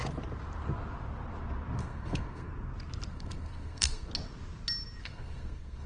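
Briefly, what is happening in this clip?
Socket ratchet wrench clicking in quick runs as it turns bolts, with the odd knock of the tool against the fittings.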